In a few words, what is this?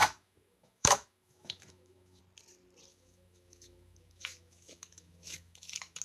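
slime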